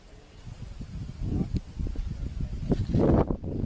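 Low rumble of wind buffeting the microphone, with indistinct voices about three seconds in.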